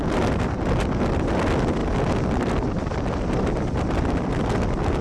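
Loud, steady wind buffeting the microphone held outside a moving Mumbai local electric train, mixed with the train's running noise on the track.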